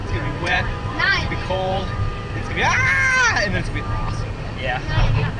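People's voices calling out and exclaiming, without clear words. About two and a half seconds in comes one long, high-pitched shout that rises and falls, the loudest thing here. A steady low rumble runs underneath.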